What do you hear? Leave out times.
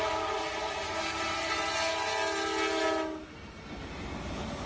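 Diesel locomotive multi-chime air horns sounding a series of long blasts with a couple of short ones. Between the blasts comes the rumble and wheel clatter of passing trains.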